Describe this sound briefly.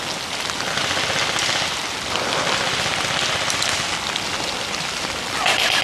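An airsoft gun firing full-auto.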